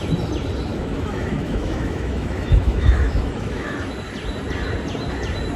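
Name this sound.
bird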